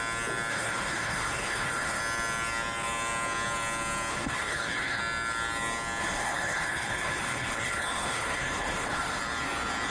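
Electric pet grooming clipper fitted with a guard comb, running with a faint steady buzz as it trims a Yorkshire terrier's matted coat.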